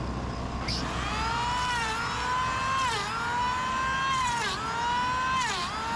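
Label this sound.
earth auger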